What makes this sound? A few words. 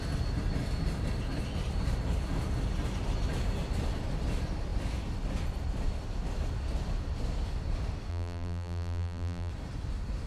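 train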